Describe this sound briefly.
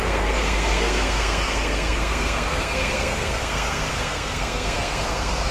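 City street traffic on wet roads: a steady low rumble of trucks, buses and cars running.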